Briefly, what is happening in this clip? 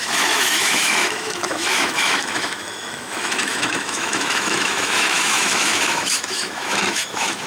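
Traxxas TRX-4 RC rock crawler's electric motor and gearbox running in stops and starts as it climbs over rocks.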